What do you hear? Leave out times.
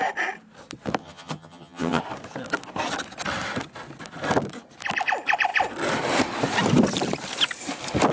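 Crinkling and rustling of plastic packaging, cardboard and paper as a newly unboxed toy robot and its instruction sheet are handled.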